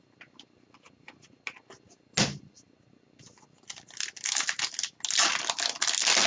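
A single sharp knock about two seconds in, then a foil hockey card pack wrapper crinkling and tearing open over the last three seconds.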